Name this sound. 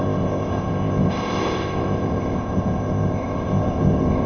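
crossing bell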